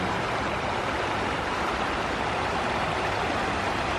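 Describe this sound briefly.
A small river flowing, a steady rushing of water.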